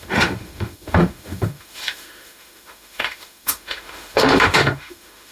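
Steel F-clamps and wooden blocks knocking and clattering on a workbench as the clamps are loosened and lifted away: a string of separate knocks, the loudest a rattling clatter about two-thirds of the way in and another just before the end.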